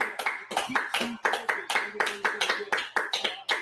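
Two people clapping their hands in a steady run of quick claps, about five a second, over TV commentary.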